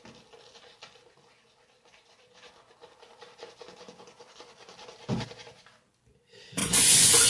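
Kent BK8 shaving brush face-lathering soap over stubble: a soft, continuous scratchy rubbing. A short thump comes about five seconds in, and a much louder rushing burst lasts about a second near the end.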